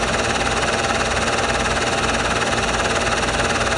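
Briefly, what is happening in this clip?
Super 8 film projector running: a steady motor whir with a fast, even mechanical flutter from the film transport, unchanging throughout.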